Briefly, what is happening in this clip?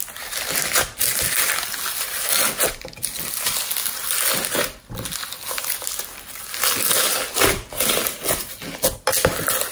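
Slime mixed with foam beads being kneaded, squeezed and stretched by hand: continuous irregular wet squishing and crackling, with louder sharp pops now and then.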